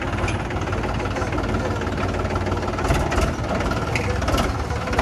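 Tractor diesel engine running steadily, with a few short knocks in the second half.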